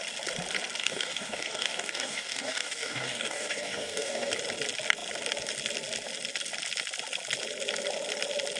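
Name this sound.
water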